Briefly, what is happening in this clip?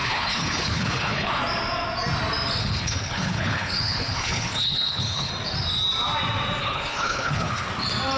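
Basketballs bouncing on a hardwood gym floor amid the chatter and calls of players and spectators, echoing in a large hall.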